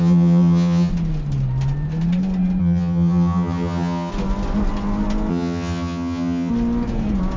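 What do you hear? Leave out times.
Peugeot 106 S16 rally car's 1.6-litre sixteen-valve four-cylinder engine, heard from inside the cockpit, held high in the revs under hard acceleration.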